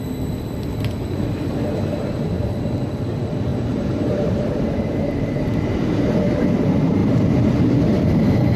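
Abellio Stadler FLIRT electric multiple unit running past close by on the platform track. Wheel and running noise grow steadily louder, with a faint steady hum above the rumble.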